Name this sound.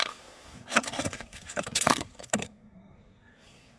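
ice auger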